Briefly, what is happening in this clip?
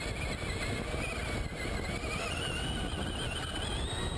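Traxxas Summit RC truck's electric motor and drivetrain whining as it is driven across sand, the pitch rising and falling as the throttle changes, over a steady low rush.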